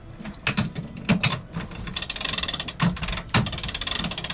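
Sailboat cockpit winch being cranked by hand with a winch handle, its pawls clicking rapidly and evenly. It starts with a few loud clunks, and the steady ratcheting begins about two seconds in.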